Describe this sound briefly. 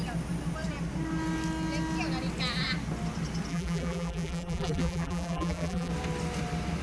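A vehicle engine running steadily close by, a low even hum.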